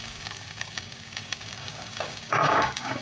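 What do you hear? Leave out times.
Pizza crust and tomato sauce sizzling steadily in a hot frying pan.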